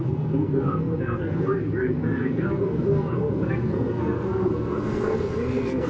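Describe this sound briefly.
Several race car engines running at once, their pitches rising and falling as they rev.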